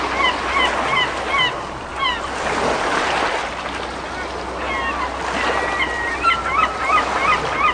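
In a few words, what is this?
gull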